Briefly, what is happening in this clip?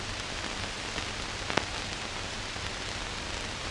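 Empty soundtrack of a silent newsreel transfer: steady hiss with a low hum underneath, broken by a handful of sharp clicks.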